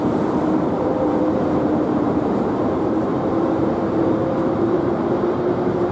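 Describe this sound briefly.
ČD class 151 electric locomotive hauling an express passenger train, with rail noise and a motor whine that falls in pitch as the train slows into the platform.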